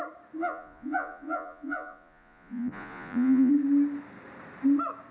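Siamangs calling: a fast series of loud, pitched barking notes, each dropping sharply in pitch, about three a second, which stops a little over halfway. After a sudden click comes a hissy stretch with a long held hoot and a short one.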